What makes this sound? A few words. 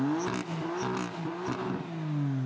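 car engine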